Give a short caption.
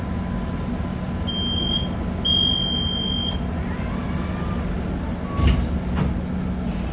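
Scania N280UB CNG city bus heard from inside the passenger cabin while driving, with a steady low engine drone and road noise.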